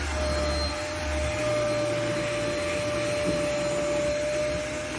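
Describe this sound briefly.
Vacuum cleaner running steadily with a constant whine, its hose nozzle drawn over a car's bare floor to pick up dust and grit.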